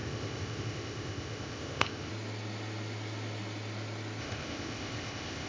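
Steady low hum with an even hiss from a running appliance, and one sharp click about one and a half seconds in.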